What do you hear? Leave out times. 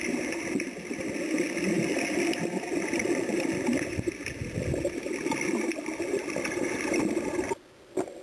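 Water gurgling and bubbling around an underwater camera.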